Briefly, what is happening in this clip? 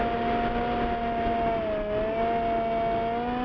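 RC model plane's motor and propeller whining as picked up by a camera on the airframe.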